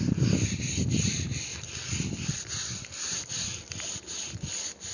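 Stiff plastic scrub brush scrubbing a wet, soapy carpet in repeated, irregular rough strokes.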